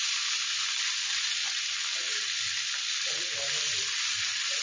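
Small fish in masala sizzling steadily in a steel kadhai on a low gas flame, with a spatula turning them in the pan.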